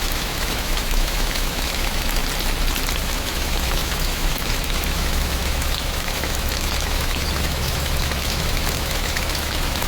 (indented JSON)
{
  "title": "Steinbachtal, rain, WLD",
  "date": "2011-07-18 11:54:00",
  "description": "Steinbachtal, standing under a bush, rain, WLD",
  "latitude": "51.39",
  "longitude": "9.63",
  "altitude": "233",
  "timezone": "Europe/Berlin"
}